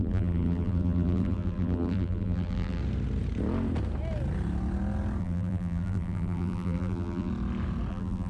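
Several Can-Am ATV engines running and revving, their pitch rising and falling unevenly as the quads pull through mud and up a dirt bank.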